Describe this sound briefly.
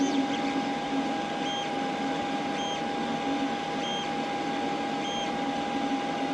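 Creality CR-X 3D printer running: a steady hum with a constant whine.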